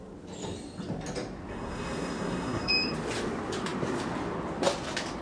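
Elevator doors at the end of a ride on an SMW machine-room-less elevator, with the door being pushed open and someone stepping out of the cab: a few light clicks, a loud clunk about three seconds in with a short high tone, then a steady noise from outside and a sharp click near the end.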